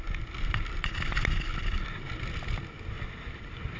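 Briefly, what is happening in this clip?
Mountain bike riding down a dirt trail: a steady low rumble of tyres on dirt.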